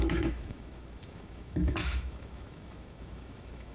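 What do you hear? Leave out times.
Plastic floss bobbins clicking and clattering against each other and the wooden table as a bundle of embroidery thread is handled and set down.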